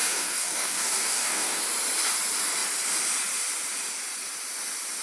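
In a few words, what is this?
MIG welder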